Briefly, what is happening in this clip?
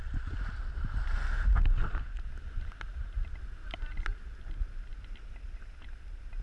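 Wind buffeting the microphone and water rushing and slapping along the hull of a small open sailing boat, a Drascombe Gig, under sail in choppy water, with scattered sharp splashes.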